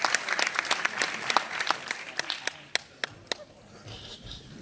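Audience applauding, the clapping thinning to a few last separate claps about three seconds in and then dying away.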